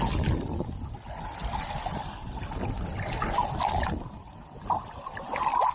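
Small wavelets lapping and gurgling against a camera held at the waterline in shallow water. Sharper splashes over the housing come at the start, about three and a half seconds in, and about five and a half seconds in.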